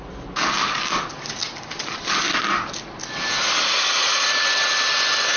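Masking tape being peeled off a painted canvas in a few short rips, then, about three seconds in, a handheld hot-air dryer switches on and runs steadily with a faint thin whine, blowing over the wet paint.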